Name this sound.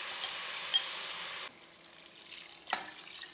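cooking pot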